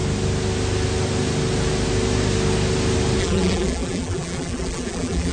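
Steady hiss and static with a steady low hum, the background noise of an old film's soundtrack transfer; the hiss eases a little about four seconds in.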